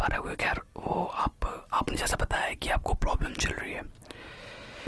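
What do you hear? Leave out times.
A man whispering close to the microphone, with many soft sharp clicks among the words.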